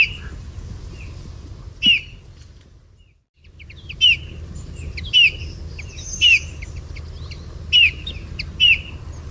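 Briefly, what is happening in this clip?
Eurasian bullfinch calling.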